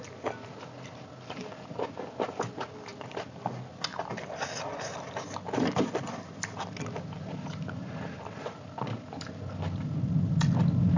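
Close-miked eating sounds: wet chewing and many sharp mouth clicks as the last of a curry meal is eaten by hand, with fingers mopping a stainless steel plate. From about nine and a half seconds in, a louder, low, steady sound joins as the fingers are licked clean.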